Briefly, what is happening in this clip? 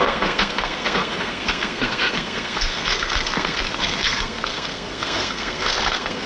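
Irregular shuffling and scuffing of several people's footsteps on a rocky path, over a steady hiss.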